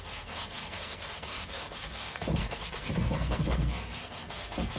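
Stiff bristle brush scrubbing oil paint onto a canvas wet with medium, in quick repeated scratchy strokes, several a second.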